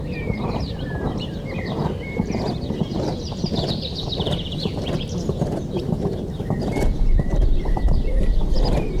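Dressage horse's hooves beating on a sand arena surface in a trotting rhythm, with high chirps over it. A low rumble comes in about six and a half seconds in and lasts a couple of seconds.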